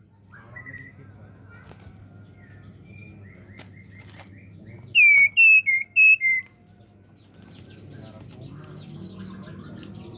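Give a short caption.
Female white-rumped shama in breeding condition calling for a male.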